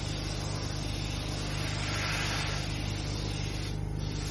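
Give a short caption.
Carpet pre-spray wand hissing as it mists cleaning solution onto the carpet, in long bursts broken by short pauses where the trigger is let go. A steady low machine hum runs underneath.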